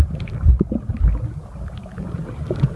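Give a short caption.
Muffled low rumble of pool water heard with the microphone submerged, with dull thuds.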